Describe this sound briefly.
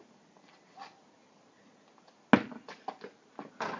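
A basketball bouncing, about ten sharp, separate bounces at uneven intervals.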